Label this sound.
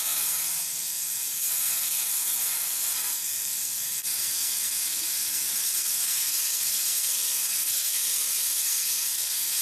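belt grinder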